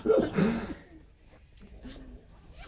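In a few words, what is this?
paper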